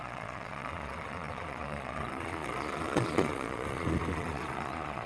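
Truck engine idling steadily, with two brief sounds of the cab door being opened a little past three and four seconds in.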